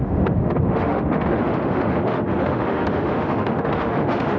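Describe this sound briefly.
Wind buffeting the camera's microphone: a continuous rushing rumble that swells and eases a little in gusts.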